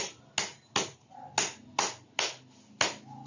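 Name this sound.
wooden joint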